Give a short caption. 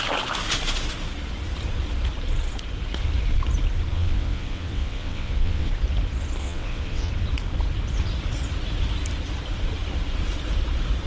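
A shallow stream running over stones, with a dog splashing through the water several times.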